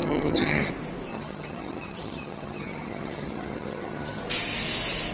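A bird's high whistled call, falling in pitch and lasting under a second, followed by a few faint chirps. Near the end comes a hiss of about a second.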